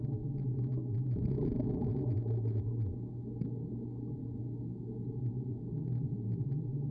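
Underwater ambience in a swimming pool, picked up by a submerged microphone: a steady low rumble with a hum that wavers in pitch, and scattered faint clicks.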